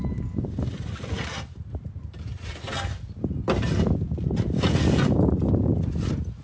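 Long-handled shovel scraping old bedding across a wooden coop floor in several rough swipes, over a steady low rumble.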